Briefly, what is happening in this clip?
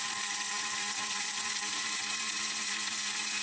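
Electric mini chopper (moulinette) grinding dried meat strips into powder.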